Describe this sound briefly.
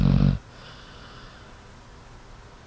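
Dog snoring in deep sleep.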